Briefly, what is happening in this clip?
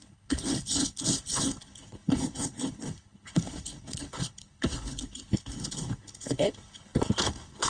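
Rapid back-and-forth scraping of a hand-held block spreading gesso over paper and a cutting mat, in quick runs of short strokes with brief pauses between them.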